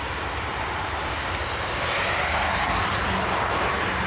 Rathauspassage parking garage bridge
ambient soundscape from the bridge of the parkplatz, Aporee workshop
Germany